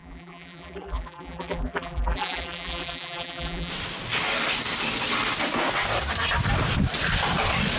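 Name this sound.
spray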